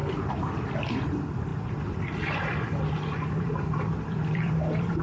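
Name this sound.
sea waves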